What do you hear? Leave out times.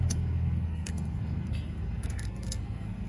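Close-up eating sounds of dried banana chips being chewed: sharp crackles and mouth clicks at irregular intervals over a steady low hum.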